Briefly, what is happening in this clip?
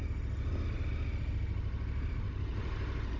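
KTM 1290 Super Adventure R's V-twin engine running steadily at idle and low speed, a constant low engine note with no change in revs.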